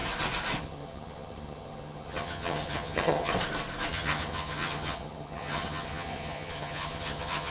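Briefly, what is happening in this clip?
Potato masher working boiled potatoes in a ceramic bowl.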